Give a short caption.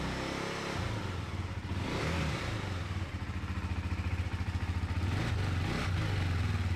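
2018 KTM Duke 390's single-cylinder engine idling steadily.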